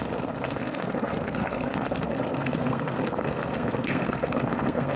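A pot of chicken, chana dal and potatoes in water boiling, half cooked: a steady bubbling with scattered small pops.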